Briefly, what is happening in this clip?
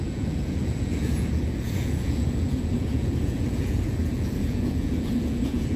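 Freight train of covered hoppers and tank cars rolling steadily past: a continuous rumble of steel wheels on rail with scattered faint clicks.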